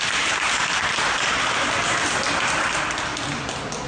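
Audience applauding, a dense patter of many hands clapping that dies away toward the end.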